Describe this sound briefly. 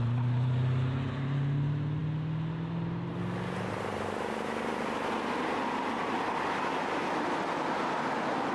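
BMW 540i (E34) 4.0-litre V8 engine pulling hard, the revs climbing again and again through the gears with drops between.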